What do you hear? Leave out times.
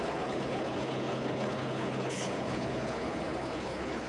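Norfolk Southern diesel locomotive approaching and passing with its engine running steadily, growing louder as it nears. Loaded tank cars follow, their wheels clicking rhythmically over the rail joints.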